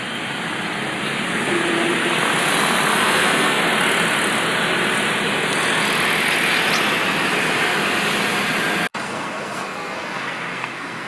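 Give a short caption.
Steady outdoor noise of distant city traffic.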